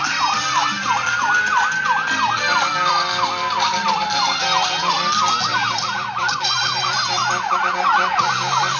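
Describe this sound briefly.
Emergency-vehicle sirens sounding together in a rapid yelp.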